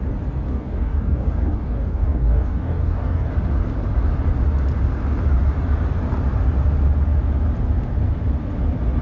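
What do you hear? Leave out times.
Inside the cab of a 2008 Blue Bird All American school bus on the move: the rear-mounted CNG engine drones low under steady road noise, its note rising and falling as the bus drives up a freeway on-ramp. A few short clicks and rattles come through.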